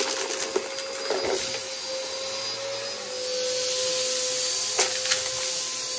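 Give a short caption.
Aeroswift vacuum cleaner running with a steady motor hum while it sucks up a crunchy debris mix, which gives irregular sharp crackles and clicks throughout.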